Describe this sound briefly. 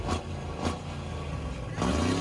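Large truck engine revving in several short blips.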